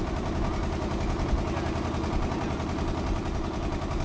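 Fast-flowing Beki river floodwater, a loud, steady rushing roar.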